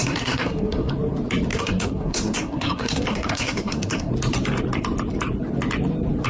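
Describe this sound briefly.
Computer keyboard being typed on: a run of quick, irregular key clicks with brief pauses.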